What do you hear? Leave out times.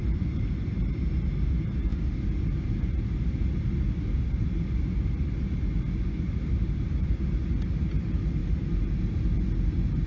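Steady cabin noise inside a Boeing 737 airliner on low approach: a deep rumble of engines and airflow, with a faint steady high whine above it.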